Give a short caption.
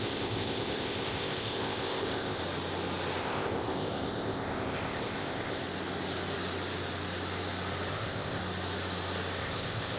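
Borewell drilling rig running steadily, its engine and compressed-air drilling making a loud, even drone with a constant low hum, as the bore flushes out water and slurry. The water coming up is taken for a good big water-bearing gap in the rock.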